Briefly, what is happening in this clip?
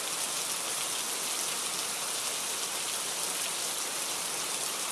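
Steady rain, an even hiss that runs on unchanged.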